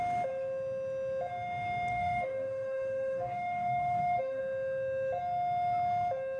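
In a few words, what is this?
level-crossing alarm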